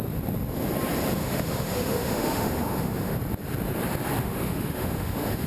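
Heavy wind rush buffeting the microphone of a camera mounted on a moving bicycle, loud and steady. A faint whine falls slightly in pitch from about one to three seconds in.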